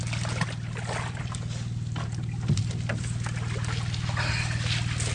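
Small outrigger boat's engine idling steadily, with a few short knocks on top, the loudest a little under two and a half seconds in.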